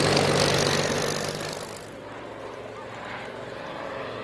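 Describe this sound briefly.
A vintage biplane's piston engine running steadily close by with its propeller turning.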